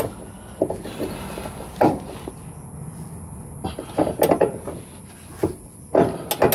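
Metal clanks and clicks of a wrench lengthened with a steel pipe being worked on a rear suspension bolt under a car, in irregular bursts of knocks with a busier cluster near the end.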